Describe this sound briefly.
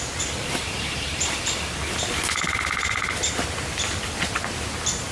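Birds in a forest.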